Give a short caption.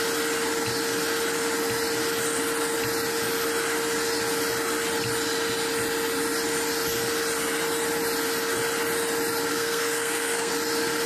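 Steady whir of a small motor blowing air, with a constant hum just under 500 Hz over an even hiss.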